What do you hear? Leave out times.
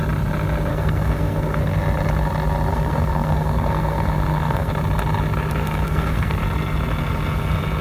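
Steady electric hum of a small motorized turntable turning a statue, a low drone with fainter higher tones above it.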